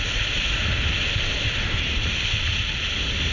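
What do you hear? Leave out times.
Wind buffeting a GoPro's microphone during a fast ski descent.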